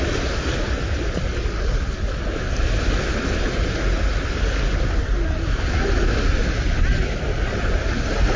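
Small waves washing up on a sand-and-pebble shore in a steady wash, with wind rumbling on the microphone and faint far-off voices of beachgoers.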